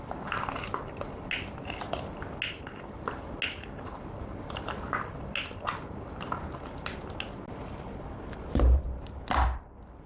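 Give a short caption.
Clear slime with chunks of lipstick being stirred with a spoon in a glass bowl: a steady run of small, irregular sticky clicks and squelches.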